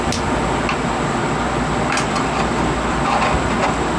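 Cardboard product boxes and packaging being handled on a desk: a handful of light clicks and taps over a steady background noise.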